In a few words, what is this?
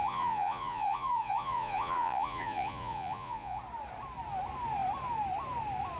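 siren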